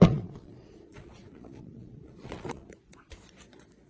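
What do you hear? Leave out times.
Sneakers being handled and set down on a cardboard shoebox: scattered knocks, thuds and scrapes.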